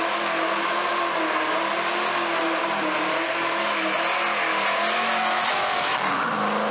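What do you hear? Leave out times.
American muscle car doing a burnout.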